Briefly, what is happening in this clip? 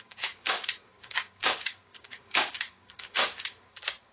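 Airsoft Colt Python gas revolver firing double action, a string of sharp cracks.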